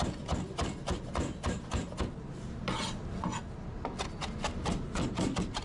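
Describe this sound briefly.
Kitchen knife working on a chopping board.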